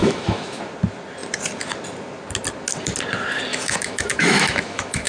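Computer keyboard typing: a run of key clicks as a username and password are entered, sparse at first and quicker from about halfway, with a brief murmured voice about four and a half seconds in.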